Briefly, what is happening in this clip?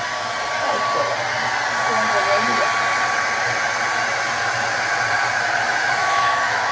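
Conair 1875 hand-held hair dryer running continuously, a steady rush of air with a thin motor whine, swelling a little as it is moved over the hair.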